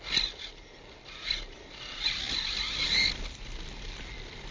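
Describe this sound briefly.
HPI E-Firestorm Flux electric RC truck driven in bursts: its brushless motor and gears whine high under throttle.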